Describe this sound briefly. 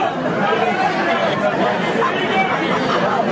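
Audience chatter: many voices talking over one another at a steady level, with no single voice standing out.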